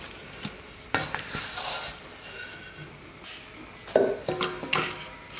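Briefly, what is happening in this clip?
Gloved hands working sticky bread dough in a stainless steel bowl and on a metal tray: irregular squishes, pats and scrapes, with a plastic spatula scraping dough off the bowl.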